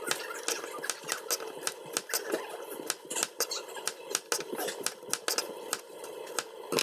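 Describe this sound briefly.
Kitchen preparation sounds.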